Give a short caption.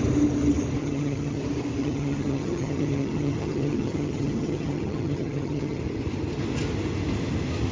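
State Railway of Thailand diesel-electric locomotive no. 4123 arriving.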